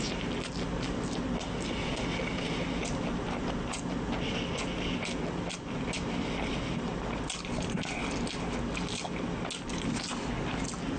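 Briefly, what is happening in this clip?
Close-miked chewing of a large mouthful of chewy cold noodles in spicy sauce, with sharp wet mouth smacks and clicks scattered throughout.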